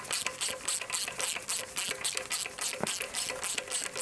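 Hand ratchet with a 5/8 socket clicking rapidly and evenly, about eight clicks a second, as it spins down a connecting-rod big-end cap bolt on a tractor engine. One heavier knock about three seconds in.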